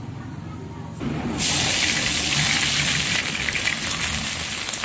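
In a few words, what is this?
frying food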